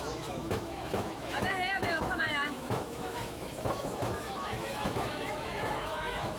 美秀傳統市場, Xinzhuang Dist., New Taipei City - Walking through the traditional market
Walking through the traditional market
Zoom H4n
New Taipei City, Taiwan, 23 June